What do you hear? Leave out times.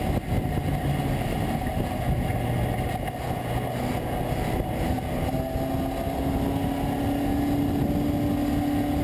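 Race pickup truck's engine heard from inside the cab, running hard under racing load over steady road and wind noise.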